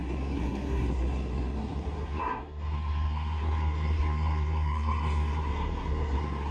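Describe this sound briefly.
Semi trucks' diesel engines running as they pull away.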